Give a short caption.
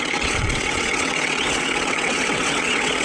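Steady engine-like running sound, like a small tractor idling, going on without a break.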